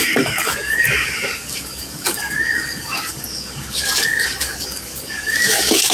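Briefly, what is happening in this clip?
Snakehead fish being handled in a plastic basin: scattered wet clicks and rustles.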